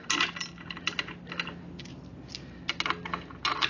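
Steel bolts clinking against each other in a hand and against the transmission case as they are set into the bellhousing flange holes by hand: irregular light metallic clicks in small clusters.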